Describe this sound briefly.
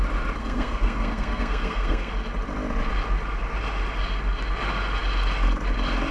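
Off-road dirt bike engine running under throttle while riding, with heavy wind rumble on the helmet-mounted microphone.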